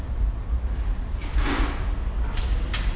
cologne, thürmchenswall, rubble slide
stones sliding down a rubble slide
soundmap nrw: social ambiences/ listen to the people in & outdoor topographic field recordings
July 2009